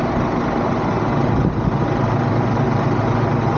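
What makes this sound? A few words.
truck engine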